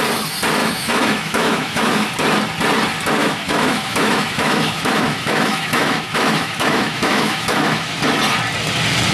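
Y542, a New Zealand Railways 0-6-0T steam tank locomotive, working steam with a steady rhythmic chuff of exhaust beats from its chimney, about three a second. The beats stop near the end, leaving a steady hiss of steam.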